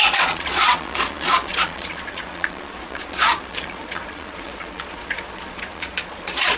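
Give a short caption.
Metal spoon scraping against a stainless-steel mesh strainer in quick repeated strokes, pressing blended watermelon pulp through to strain off the juice.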